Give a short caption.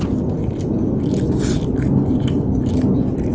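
Close-miked chewing and wet mouth smacks of spicy jjajang buldak noodles, with chopsticks tapping and scraping on the platter as short sharp clicks. A steady low rumble runs underneath.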